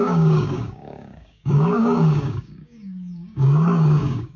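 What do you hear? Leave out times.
Lions roaring and snarling in a fight.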